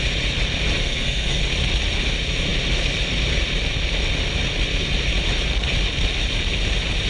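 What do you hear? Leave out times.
Kawasaki Versys 650's parallel-twin engine running at a steady cruising speed, mixed with wind and road noise over the rider's helmet.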